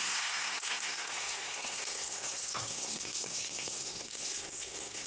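Beaten egg batter with chopped onion and tomato sizzling and crackling steadily in well-heated oil on a dosa griddle, just after being poured in.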